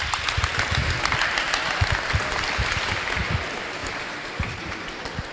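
Audience applauding: many hands clapping, starting all at once and slowly dying away over about six seconds.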